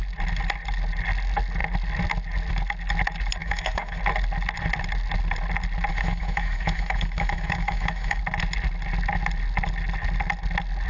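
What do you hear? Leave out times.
Mountain bike riding down a rough forest trail, steady wind rumble on the microphone mixed with the bike's constant rattling and small knocks over the ground.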